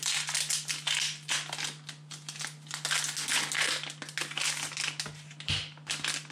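Foil wrapper of a Pokémon TCG booster pack crinkling in a rapid, irregular crackle as it is handled and opened.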